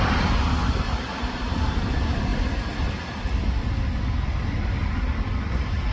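Airbus A320's twin jet engines at take-off power as the airliner rolls down the runway: a loud, steady rumble that is heaviest in the deep bass.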